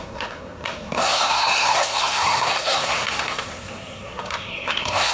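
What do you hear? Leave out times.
Small plastic pull-back toy car's spring motor whirring and rasping through its gears, wound by pushing it back against the mat and released to run on its own.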